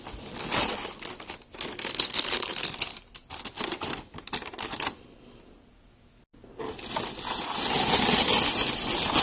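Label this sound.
plastic bag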